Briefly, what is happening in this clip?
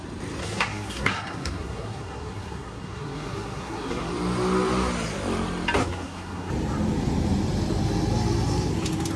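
Busy street traffic: engines running steadily.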